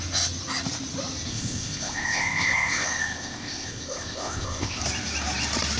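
Rooster giving a run of short, repeated calls about one and a half seconds in, with a few more near the end, over the scuffling and wing flaps of a fight with a Muscovy duck.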